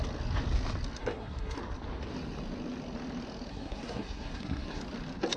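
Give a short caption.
Specialized Stumpjumper Comp mountain bike rolling along a dirt singletrack: tyre noise on the dirt with a low rumble, and scattered knocks and rattles from the bike as it goes over bumps.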